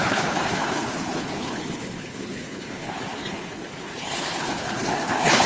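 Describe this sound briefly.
Small waves breaking and washing up a sandy beach.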